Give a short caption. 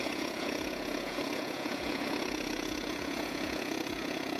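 Engine of a tracked snow-clearing bulldozer running steadily as it works through deep avalanche snow.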